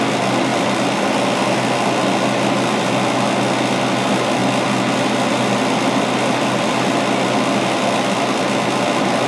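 Steady low hum and hiss of background room noise, unchanging and with no distinct events.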